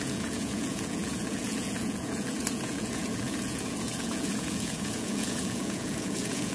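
Slices of tofu frying in oil in a pan on a portable gas burner: a steady sizzle, with one small click about two and a half seconds in.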